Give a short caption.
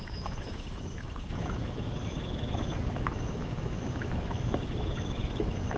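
Wild boar feeding and snuffling in sped-up trail-camera audio.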